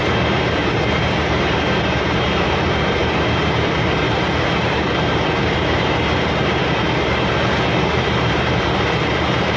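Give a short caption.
Steady machine noise: a constant hum with an even hiss over it, unchanging in level throughout.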